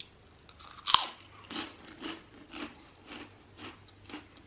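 A crisp puffed crab cracker (prawn-cracker style) bitten off with one sharp crack about a second in, then chewed with crunches at about two a second.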